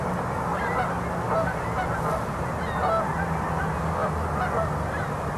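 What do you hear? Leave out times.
A flock of honking birds, many short overlapping calls all the way through, over a low steady hum.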